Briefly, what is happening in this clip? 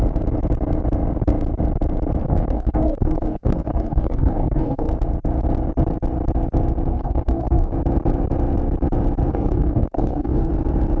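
Aprilia Shiver motorcycle's V-twin engine running at a steady cruising speed, heard from a camera mounted on the bike, over a heavy low rush of wind and road noise. The engine pitch holds nearly even, with only small rises and falls.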